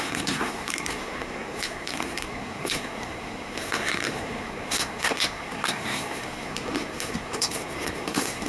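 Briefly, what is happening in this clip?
Sheet of origami paper being folded and creased by hand on a tabletop.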